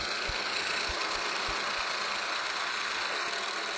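Milling machine running steadily while a 1/8-inch end mill cuts a slot in a metal plate under a stream of coolant, an even whirring hiss with a few faint low thumps.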